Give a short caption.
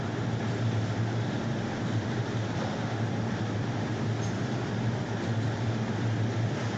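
Steady, loud factory machinery noise from a whole-chicken processing line with its conveyor and weight-grader belts running: a continuous low hum under a wash of mechanical noise, with a few faint clicks.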